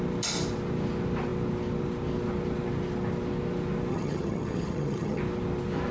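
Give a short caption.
Front-loading clothes dryer running, its drum turning with a steady hum and low rumble under a constant two-note whine. Three sharp knocks break it.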